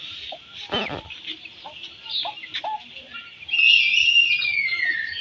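Chickens and small birds chirping and calling, with a short knock about a second in and one long, high call that falls slightly in pitch near the end.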